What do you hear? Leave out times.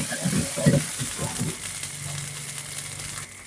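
Red curry paste sizzling in hot oil in a steel wok while a metal spatula scrapes and stirs it in quick strokes.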